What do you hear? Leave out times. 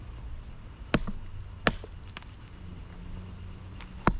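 Axe chopping into a log: a handful of sharp, irregularly spaced strikes of the axe head biting into the wood.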